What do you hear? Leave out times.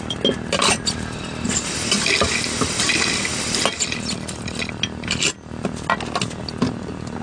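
Dishes being washed in a stainless steel kitchen sink: the tap runs in stretches while utensils and dishes clink and knock against the sink and each other.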